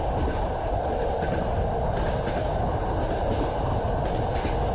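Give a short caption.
Passenger coach wheels clacking over the rail joints of jointed track at speed: a repeating clickety-clack over a loud, steady rumble and rush of air, heard at an open coach window.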